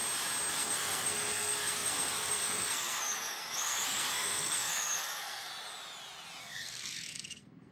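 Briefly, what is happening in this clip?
Makete 110 mm electric tile cutter (1380 W) running with no load: its motor whine rises quickly to a steady high pitch, and the tool runs smoothly.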